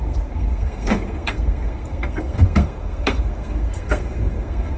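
Scattered light clicks and taps, about half a dozen at irregular intervals, from four-week-old German shepherd puppies eating from food bowls and tussling in their pen, over a low steady rumble.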